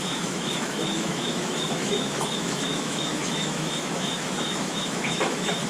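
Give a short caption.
Steady rainfall hiss with a few sharp drip taps.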